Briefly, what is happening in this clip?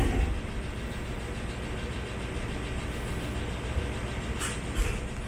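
Furano-Biei Norokko tourist train moving slowly past a station, heard from its open observation car. A steady low rumble of the running train is heard.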